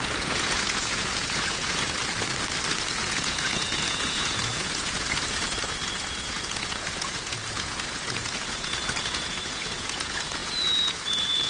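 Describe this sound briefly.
Rain in a forest: a steady patter with many small drops ticking on leaves and branches. A bird gives a few short, high, thin calls late on.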